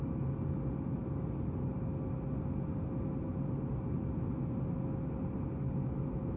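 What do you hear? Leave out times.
Boeing 737-9 MAX's CFM LEAP-1B turbofan engines and airflow heard from inside the passenger cabin: a steady, loud drone with a constant hum tone.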